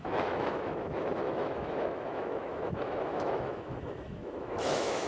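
Wind rushing over the microphone of a rider moving on a Onewheel electric skateboard: a steady rush that sets in about half a second in, with a brighter hiss shortly before the end.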